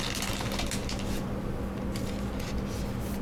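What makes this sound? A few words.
wrapper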